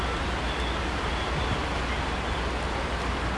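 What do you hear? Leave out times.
Class 66 diesel-electric locomotive's two-stroke V12 engine running as it approaches from a distance: a steady low drone.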